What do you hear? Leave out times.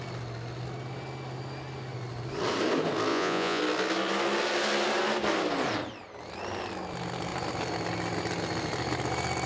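Drag racing cars' high-horsepower race engines.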